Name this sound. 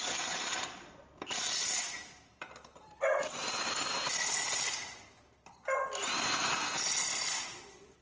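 impact wrench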